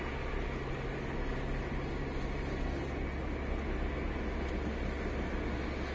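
Car engine and tyre noise heard from inside the cabin while driving, a steady low hum with no sudden changes.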